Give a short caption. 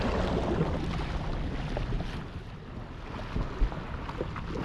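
River rapid rushing over rocks, with wind buffeting the microphone and occasional short splashes.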